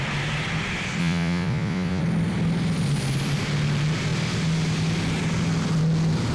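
Massey Ferguson diesel tractor running flat out under full load as it drags a weight-transfer pulling sled, a loud, steady engine note that holds pitch.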